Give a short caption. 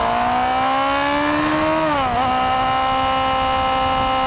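1999 Yamaha YZF-R1 inline-four engine at race pace.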